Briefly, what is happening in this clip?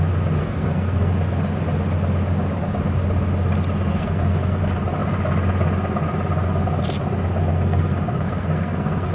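Passing small coastal tanker's diesel engine running with a steady low rumble.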